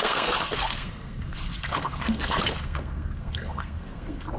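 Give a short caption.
Water splashing in two loud bursts, typical of a hooked snook thrashing at the surface during the fight, over a steady low rumble.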